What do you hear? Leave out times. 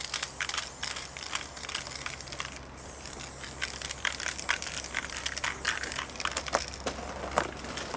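Aerosol spray can with a fat cap spraying chrome-silver paint in long hissing bursts.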